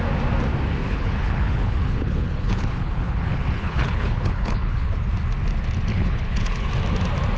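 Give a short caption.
Wind buffeting the microphone, a steady heavy low rumble with some crackle.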